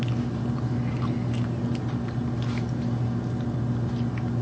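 A person chewing a soft mouthful of macaroni and cheese mixed with banana, with scattered small wet mouth clicks, over a steady low hum.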